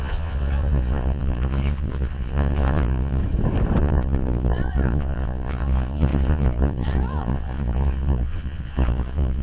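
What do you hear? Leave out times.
Steady wind noise on the microphone, with indistinct voices calling out now and then.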